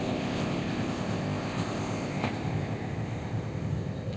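Steady rushing wind on the phone microphone, with one short sharp click about two and a half seconds in.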